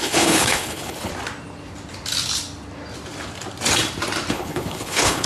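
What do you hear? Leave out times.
Packing tape and cardboard being torn off a box by hand: a series of irregular ripping and rustling noises.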